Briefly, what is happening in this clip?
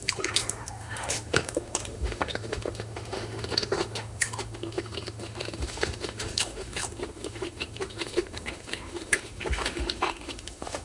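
Close-miked eating by hand: wet chewing and mouth clicks from soft boiled cocoyam in pepper dip, with fingers squishing and scooping the food in an earthenware bowl. The small clicks and crackles come thick and irregular.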